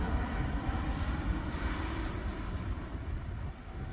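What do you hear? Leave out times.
Jet airliner passing low overhead: a loud engine roar that fades as it moves away, losing its high hiss first.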